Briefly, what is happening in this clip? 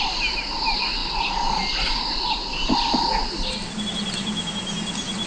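African bush ambience: assorted birds chirping and calling over a steady high insect buzz.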